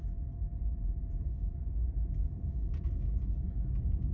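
Steady low rumble of road and engine noise inside a moving car's cabin, with a few faint clicks.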